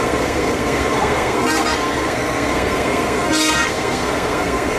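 Diesel locomotive idling with a steady low rumble, and two short horn toots about two seconds apart.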